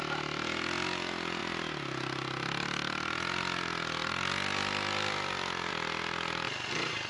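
Motorcycle engine running, its revs rising and falling every second or so.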